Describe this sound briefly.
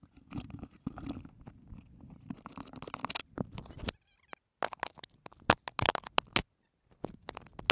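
Irregular crunching and crackling with many sharp clicks, from a handheld camera being handled and carried over dry leaf litter.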